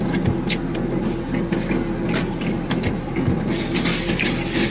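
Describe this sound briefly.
Close-up eating of fried chicken wings: chewing with wet mouth clicks and smacks over a steady low hum.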